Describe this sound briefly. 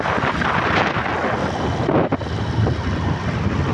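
Wind rushing over the microphone of a moving motorcycle, mixed with engine and road noise, loud and steady.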